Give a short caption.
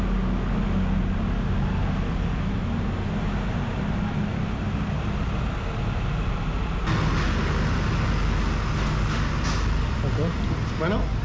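Road traffic: a motor vehicle's engine rises and falls in pitch as it goes by, over a steady low rumble.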